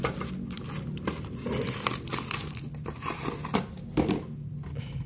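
Clear plastic wrap crinkling and crackling as it is pulled off a packaged DVR unit, a run of irregular sharp crackles that dies down near the end.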